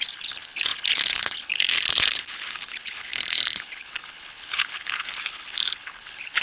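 Scraping and clicking from hand work on a snow-covered roof: three short scrapes of about half a second each in the first half, with scattered clicks between and after.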